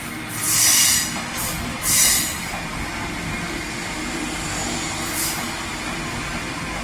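Queensland Rail electric multiple-unit train running past along the platform, a steady low rumble of wheels on rails. Short bursts of high-pitched hiss or squeal from the wheels come about a second in, at two seconds and again near five and a half seconds.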